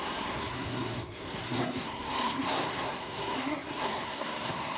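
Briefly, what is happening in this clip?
Wood lathe running.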